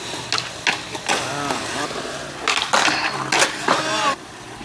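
Skateboard on concrete: a run of about nine sharp clacks, with wheels rolling between them.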